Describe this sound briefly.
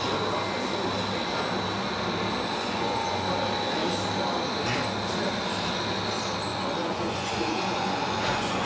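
Steady din of radio-controlled model trucks and construction machines running.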